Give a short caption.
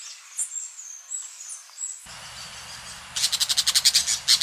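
Parakeets calling: repeated sharp, high chirps and squawks in quick clusters.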